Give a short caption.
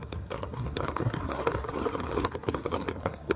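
Aerial firework shells bursting in quick succession: a dense run of sharp cracks and bangs, many close together, over a continuous low rumble.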